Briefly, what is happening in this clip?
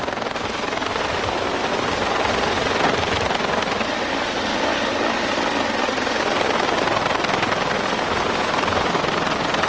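Helicopter hovering close overhead during a winch rescue: a dense, steady rotor and engine noise.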